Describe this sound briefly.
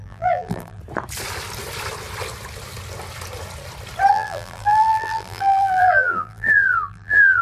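Shovel digging in wet clay, with scraping and a few sharp knocks from the blade.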